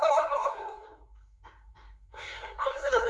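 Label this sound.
human voice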